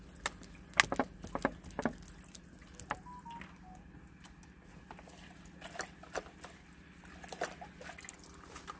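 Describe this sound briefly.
Water splashing and dripping as freshly picked plant shoots are washed by hand in a metal mess tin, with irregular sharp clinks and splashes. A steady low hum runs underneath.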